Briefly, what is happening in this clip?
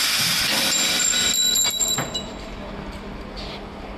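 Laser tube cutting machine cutting a 10 mm stainless steel round tube.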